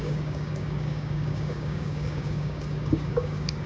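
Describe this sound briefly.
A steady low hum with a few soft knocks and clinks as a stainless steel mixing bowl is tipped and handled over foil baking pans while thick cake batter is poured out.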